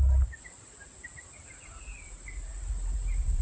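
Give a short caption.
Southern cassowary booming.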